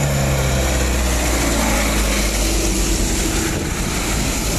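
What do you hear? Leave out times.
Diesel engines of heavy trucks loaded with sugarcane running loud and close as they labour past on a steep climb.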